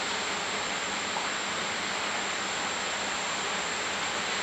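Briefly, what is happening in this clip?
Water splashing and churning steadily as a crowd of red-and-white koi circle at the surface of a holding tub, with small drips and splashes standing out now and then.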